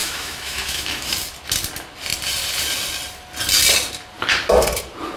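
Light handling noises at a work table: irregular scrapes and rustles, with a sharp click about four and a half seconds in.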